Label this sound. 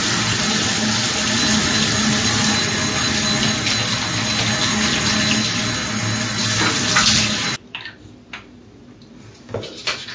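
water tap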